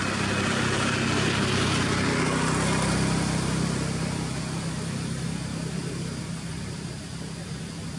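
A motor vehicle passes, growing louder to a peak about two seconds in and then fading, with a low engine hum that carries on after.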